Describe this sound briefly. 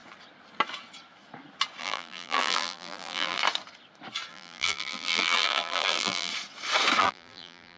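Shovel scraping and scooping dry, stony soil in repeated bursts.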